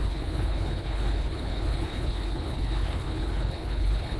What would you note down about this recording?
On a yacht, Soon arrived at the pier